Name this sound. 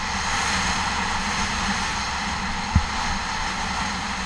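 snowboard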